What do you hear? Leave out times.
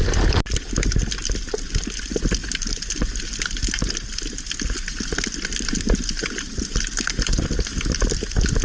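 Water movement recorded underwater on a coral reef.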